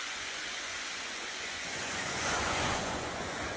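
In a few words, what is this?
waves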